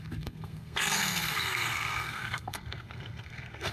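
Baitcasting reel's spool whirring during a cast, the whir starting suddenly about a second in and falling in pitch as the spool slows over about a second and a half. A sharp click comes just before it, and a few lighter clicks follow near the end as the reel is handled.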